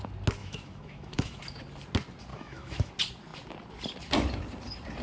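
Basketball bouncing on an outdoor hard court, a sharp bounce about every second, then a louder, longer hit about four and a half seconds in as a shot reaches the hoop.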